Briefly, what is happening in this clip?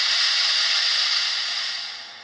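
Steam hiss from the sound decoder of an ESU H0 model steam locomotive, played through its small built-in loudspeaker.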